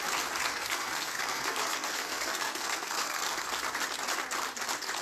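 An audience applauding, many people clapping at once.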